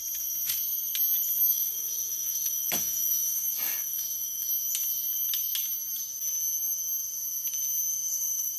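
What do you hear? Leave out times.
Cicadas droning steadily at a high pitch, with scattered clicks and knocks of gear being handled at a car's open boot.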